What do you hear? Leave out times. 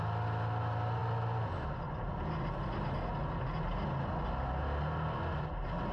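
Dirt-track stock car engine heard from inside the cockpit, running hard at racing speed.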